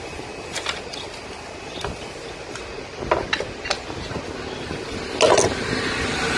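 Light rustling and scattered clicks of bundled insulated wires and cable ties being handled, then a sharp double clack a little before the end as a pair of yellow-handled pliers is set down on the workbench.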